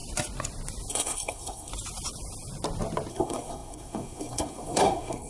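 Bosch washing machine's plastic filter cover being handled and fitted back on: faint rustling and light plastic taps, then one sharp click a little after four and a half seconds in as the cover snaps shut.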